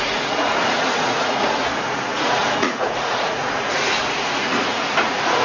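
Henry cylinder vacuum cleaner running with a steady airy hiss, with a couple of sharp knocks about two and a half and three and a half seconds in.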